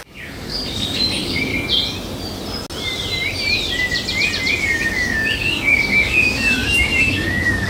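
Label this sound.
birds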